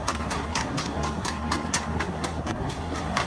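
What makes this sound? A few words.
horse hooves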